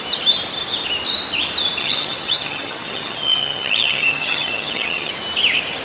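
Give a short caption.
Woodland birdsong.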